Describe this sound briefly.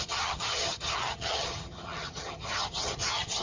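Water from a garden hose running quietly onto a rug, with faint drips.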